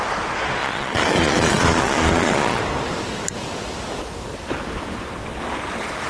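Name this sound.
ocean waves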